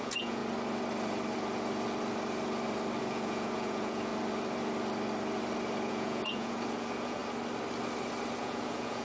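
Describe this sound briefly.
Epoxy die bonder (West Bond 7200CR) running with a steady hum of several tones.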